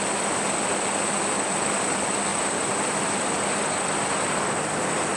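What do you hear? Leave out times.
Motors and propellers of a small remote-controlled aircraft, heard from its own onboard camera: a steady hum with a constant high whine.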